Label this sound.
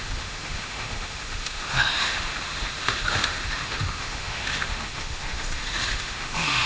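wind and water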